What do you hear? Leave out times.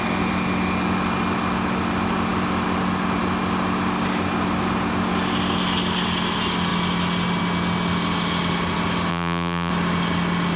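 Circular sawmill machinery running steadily, a loud even hum from the big head saw and its drive.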